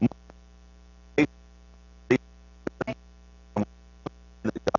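Steady low electrical hum, with a man's voice breaking in for a few brief, scattered syllables.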